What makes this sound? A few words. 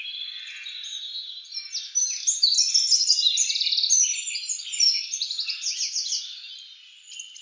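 birds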